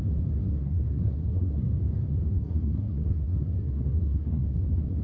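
Steady low rumble inside the cabin of an Airbus A320-214 as it departs: engine noise from its CFM56 turbofans and airflow, with no sudden events.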